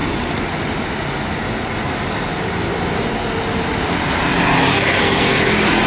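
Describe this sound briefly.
City street traffic running steadily, with one motor vehicle passing close.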